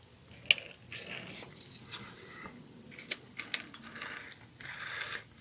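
Re-gauged H0 model train bogie with metal wheels, rolled by hand along model railway track: a faint rolling hiss that comes and goes as it is pushed back and forth, with a few light clicks, the sharpest about half a second in.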